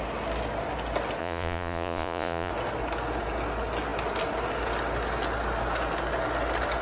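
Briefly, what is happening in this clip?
Model train running on its track: a steady whirring rumble of the motor and wheels with faint clicks, getting louder as the cars pass close by.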